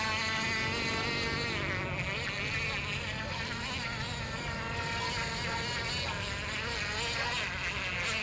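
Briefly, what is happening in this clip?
K&B 3.5 cc two-stroke glow engine of a radio-controlled F1 model boat running at speed on the water, its carburettor being tuned. The loud engine note keeps rising and falling in pitch as the boat passes back and forth.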